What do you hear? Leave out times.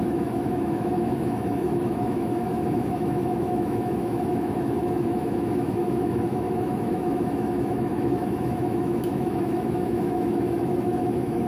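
Steady mechanical drone with a constant pitch, unchanged throughout.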